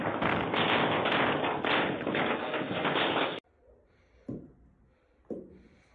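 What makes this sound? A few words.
crash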